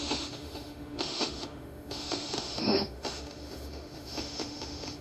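Spirit box app on an Android tablet sweeping through its speaker: chopped bursts of static hiss switching on and off about every half second, with one short voice-like fragment about three seconds in.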